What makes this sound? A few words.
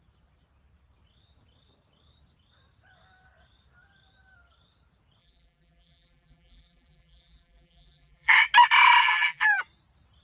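rooster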